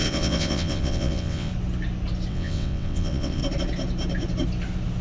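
Glass dip pen nib scratching faintly across a paper swatch card in quick back-and-forth scribbling strokes.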